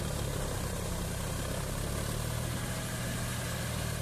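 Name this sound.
tractor engine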